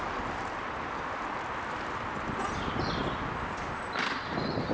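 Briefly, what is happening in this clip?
Outdoor car-park ambience: a steady hum of traffic.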